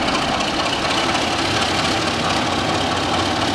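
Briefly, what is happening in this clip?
Class 33 diesel locomotive 33002 'Sea King', its Sulzer eight-cylinder engine running steadily as it rolls slowly along the platform and passes close by hauling coaches.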